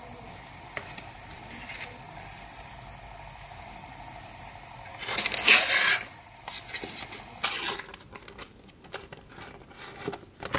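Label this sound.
sticker packet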